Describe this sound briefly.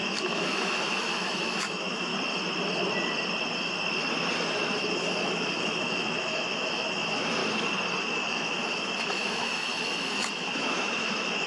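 Night chorus of crickets and other insects: a steady high trilling with a faster pulsing layer above it. A few sharp clicks cut through it.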